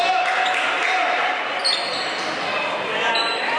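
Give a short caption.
Crowd noise in a large echoing gym during a basketball game: spectators talking and shouting.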